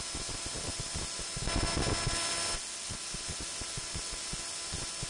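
Steady background hiss and hum, with a brief bump and rustle about two seconds in that lasts about a second and stops abruptly.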